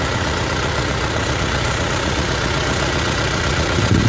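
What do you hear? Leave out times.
Massey Ferguson farm tractor's diesel engine running steadily while pulling a disc harrow through field soil.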